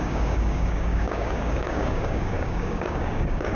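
Fireworks going off: about half a dozen sharp, irregularly spaced bangs over a steady low rumble.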